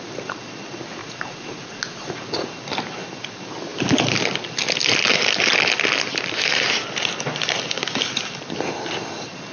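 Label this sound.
plastic wrapper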